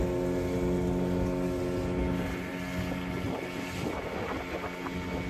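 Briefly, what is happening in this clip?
Outboard motor of a small fibreglass fishing boat running steadily at speed, with wind buffeting the microphone.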